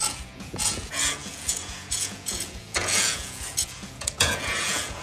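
Metal spatula scraping and pushing roasting coffee beans across the steel top of a Blackstone griddle in repeated strokes, the beans rattling against the plate. Scattered crackles come from beans in second crack.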